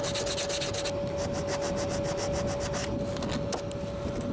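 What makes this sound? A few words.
sandpaper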